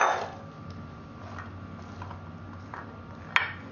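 Boiled chickpeas being handled in a glass baking dish: a short clatter at the start, then a few light taps. About three and a half seconds in, a plastic spoon strikes the glass with one sharp click.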